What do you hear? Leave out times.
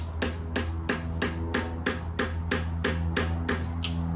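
Hammer blows on a 10 mm socket used as a punch, packing bread into an engine's pilot bearing bore so the pressure will force the old pilot bearing out.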